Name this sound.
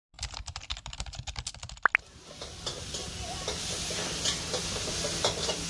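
wok frying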